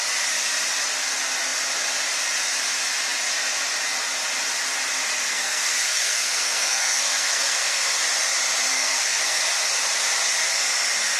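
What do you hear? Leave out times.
Handheld hair dryer blowing on a Yorkshire Terrier's coat.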